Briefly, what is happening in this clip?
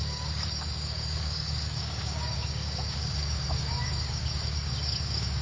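Insects chirring steadily over a low hum.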